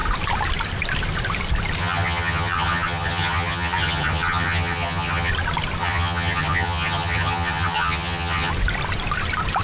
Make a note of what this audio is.
Streamlet (extremely subtle,soft & magical)
At the National Park of Germany. Normalized +6db.
magical-streamlet, subtle-streamlet, soft-streamlet, streamlet